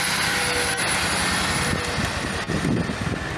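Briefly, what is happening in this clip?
Fire trucks driving past on a road, engine and tyre noise with an uneven, pulsing rumble.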